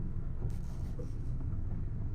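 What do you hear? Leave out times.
A small fishing boat's motor running at low trolling speed, a steady low rumble with water against the hull.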